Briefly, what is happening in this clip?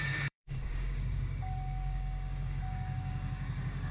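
LBZ Duramax 6.6-litre V8 turbo diesel idling on just a downpipe with no exhaust, with a steady high whistle from its freshly rebuilt, upgraded turbo.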